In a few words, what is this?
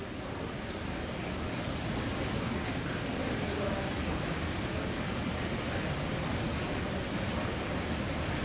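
fountain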